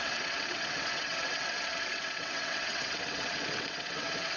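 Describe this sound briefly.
AtlasUSA AT-20U-2NH industrial automatic zigzag sewing machine running steadily at speed while it stitches a zigzag pattern.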